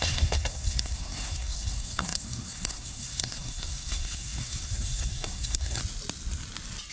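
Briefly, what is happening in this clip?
Crackling and sizzling from a campfire cook-up, with sharp pops scattered throughout.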